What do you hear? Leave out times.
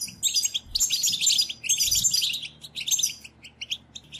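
A group of European goldfinches chattering in a dense run of rapid, high twittering calls, the kind known as 'batbata', broken by a few short pauses.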